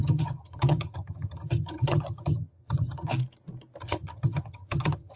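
Computer keyboard typing: runs of quick keystrokes broken by short pauses.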